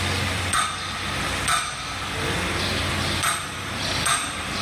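Four sharp metal knocks with a short ring, in two pairs about a second apart, as the metal lever and clamp block of a hinge joint fence machine is handled and set for the cross-wire spacing.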